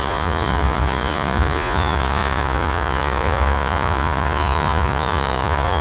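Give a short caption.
Outdoor field ambience: wind rumbling on the microphone.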